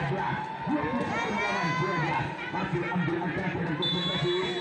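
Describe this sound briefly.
Volleyball spectators shouting and cheering, many voices overlapping.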